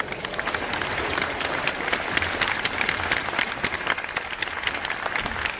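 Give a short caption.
Audience applause.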